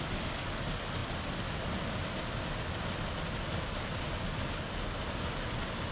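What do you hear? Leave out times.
Steady rush of a waterfall: an unbroken wash of falling water that holds an even level throughout.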